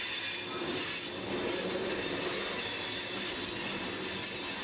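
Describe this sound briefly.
CSX open-top hopper cars rolling past on a curve: a steady rumble of steel wheels on rail with repeated clicks over the rail joints and a thin, high wheel squeal throughout, with a few brief lower squeals.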